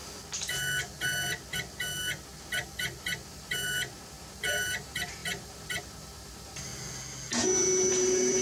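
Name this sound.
Morse code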